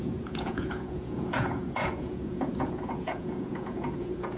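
Light clicks and taps of hard plastic figure parts being handled and fitted onto their support rods, with two sharper clicks a little over a second in.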